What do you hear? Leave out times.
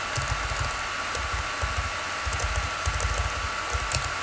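Typing on a computer keyboard.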